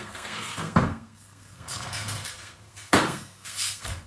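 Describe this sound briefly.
Metal baking trays scraping and knocking against the rack of a kitchen wall oven, with the oven door being handled: a series of separate clatters and knocks.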